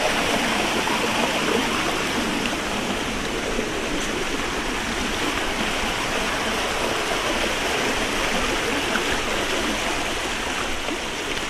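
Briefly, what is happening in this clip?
Shallow rocky forest stream flowing over stones: a steady sound of running water.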